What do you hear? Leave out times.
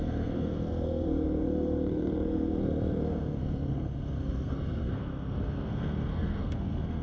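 Off-road vehicle engine running on a trail ride, its pitch rising and falling with the throttle.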